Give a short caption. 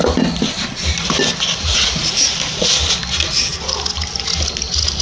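A small kitchen knife cutting and peeling an apple: soft, scattered clicks and scrapes.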